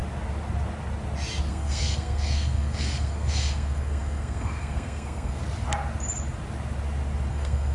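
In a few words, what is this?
crow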